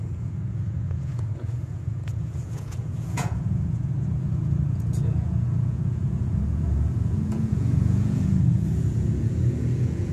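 Steady low machine rumble that swells slightly near the end, with a few light clicks, one a little louder about three seconds in.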